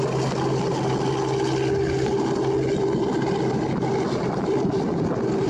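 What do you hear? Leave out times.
Robinson R44 Raven II helicopter lifting off from a hover and climbing away, its main rotor and piston engine running steadily at takeoff power.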